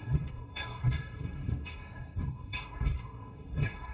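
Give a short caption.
Locomotive bell on NCRR No. 17 'York', a 4-4-0 steam locomotive, ringing in steady repeated strokes as the engine moves, over the locomotive's low running sound.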